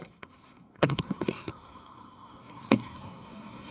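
Handling noise from a phone being held and propped up: sharp clicks and knocks against the microphone, a quick cluster of taps about a second in and one more loud knock near three seconds.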